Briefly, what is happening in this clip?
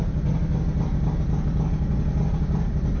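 1994 Harley-Davidson Road King's 80-inch Evolution V-twin, breathing through a CV40 carburetor and a Screamin' Eagle 2-into-1 exhaust, idling steadily.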